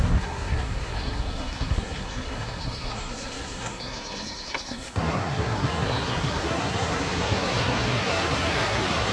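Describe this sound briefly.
Bicycle ridden along a forest track: wind buffeting the microphone over the rumble of the tyres, with a few faint high bird trills.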